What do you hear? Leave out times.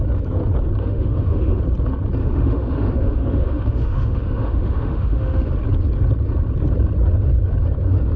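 Steady riding noise picked up by a camera mounted on a mountain bike racing on the beach: wind buffeting the microphone and the bike rolling along, a continuous low rumble.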